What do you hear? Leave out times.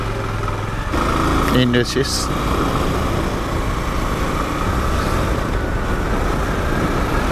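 Bajaj Avenger 220 motorcycle's single-cylinder engine running steadily while riding along a road, with wind and road noise on the camera microphone.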